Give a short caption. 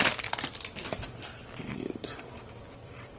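Cardboard hanger box being opened and the trading card pack inside torn and its wrapper crinkled.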